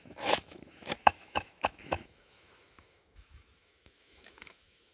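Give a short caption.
Kitchen knife chopping garlic on a wooden board.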